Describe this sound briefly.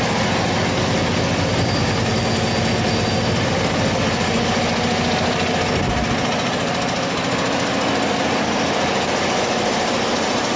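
2020 Detroit Diesel DD16 inline-six heavy-truck diesel engine running steadily on a test stand, a used engine that the seller says runs excellent.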